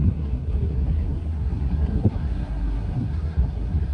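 Steady low rumble of wind buffeting the microphone while the camera moves along a dirt road.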